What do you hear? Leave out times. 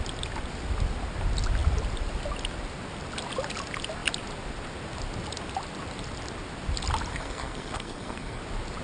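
Kayak paddling on calm water: soft paddle dips with scattered drips and small splashes, over patches of low rumble.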